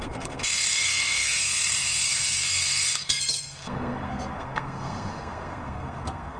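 Cordless angle grinder cutting a metal flat bar: a loud, harsh hiss for about two and a half seconds starting just under half a second in, then the motor's whine winding down. A few light metal clinks follow.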